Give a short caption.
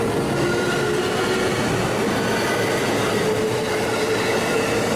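A JR West local electric commuter train pulling out and accelerating.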